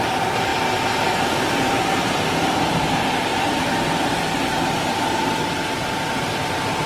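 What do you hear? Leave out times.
Woodworking CNC router with a 9 kW spindle running alongside its bag dust collector: a steady whine over a constant rushing drone.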